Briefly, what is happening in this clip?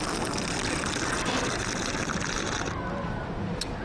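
Cocktail over ice being sipped through a plastic straw.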